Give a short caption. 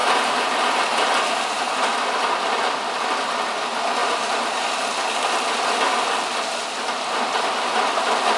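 Heavy rain pouring down steadily in a thunderstorm, an even hiss with no thunderclap.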